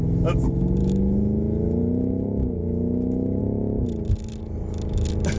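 BMW M5 Competition's twin-turbo 4.4-litre V8 accelerating, heard from inside the cabin: its pitch climbs, drops at an upshift a little under two and a half seconds in, climbs again and drops at a second upshift about three and a half seconds in, then runs steady.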